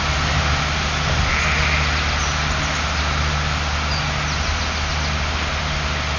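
Fendt Farmer 311 LSA tractor's diesel engine running steadily while it drives a Kuhn GF 502 rotary tedder through cut grass. A short, higher-pitched call, like a distant bleat, sounds about one and a half seconds in.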